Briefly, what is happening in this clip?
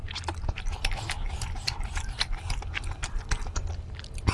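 Close-miked eating of thick dry ramen noodles.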